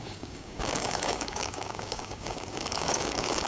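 Hands rummaging through a pile of costume jewelry: small metal and plastic pieces clicking, clattering and rustling against each other. It starts about half a second in as a dense run of small clicks and crackles.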